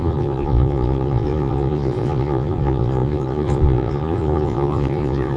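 Koi pond filtration running: a steady low hum with a soft, even wash of moving water.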